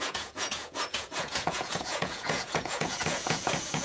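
A fast run of rasping, scraping strokes, about five a second.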